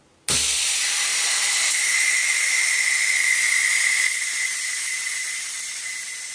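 High-pressure air hissing out of an EDgun Leshiy PCP air rifle's air tube through its slightly opened bleed screw, with a steady whistle note in the hiss. It starts suddenly about half a second in, holds steady, then slowly fades from about four seconds in as the tube empties.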